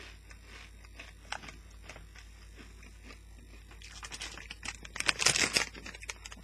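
Crunching and chewing of Doritos tortilla chips, faint at first, with a louder spell of crackling about five seconds in.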